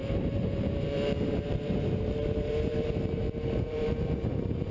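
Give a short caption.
Wind buffeting the microphone of a moving 50cc two-stroke moped, mixed with the buzz of moped engines.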